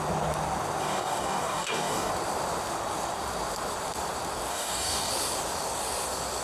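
Burgers sizzling in a pan on a portable gas camp stove, a steady hiss of frying and burner. A single sharp click comes about one and a half seconds in, and a fainter one a couple of seconds later.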